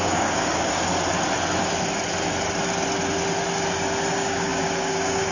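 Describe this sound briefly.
FMWorld tracked rice combine harvester running as it cuts rice: a steady drone of engine and threshing machinery with a constant humming note, getting slightly fainter as the machine moves away.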